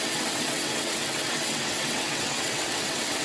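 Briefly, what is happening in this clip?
Makita 18V cordless drill running steadily as it turns the burrs of a manual coffee grinder, grinding coffee beans.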